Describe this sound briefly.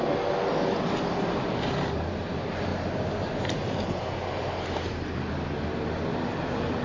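Road traffic passing on the busy street below the bridge, a steady rush of cars.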